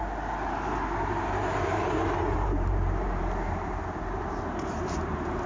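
A motor vehicle passing on the street: a steady rumble and road noise that swells to a peak about halfway through, then fades.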